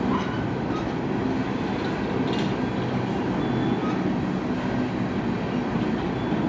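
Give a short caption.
Union Pacific coal train's gondolas rolling past at steady speed: a continuous rumble of wheels on rail, with clicks over rail joints and a few brief, faint wheel squeals.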